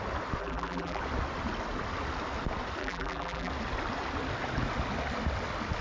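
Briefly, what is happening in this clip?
Shallow creek running over a bed of river stones: a steady rushing and babbling of water.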